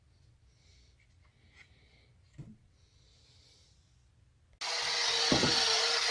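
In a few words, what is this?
toy car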